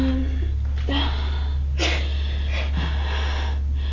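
A person's short, breathy exhalations and inhalations, a few of them about once a second, the sharpest about halfway through, over a steady low electrical hum.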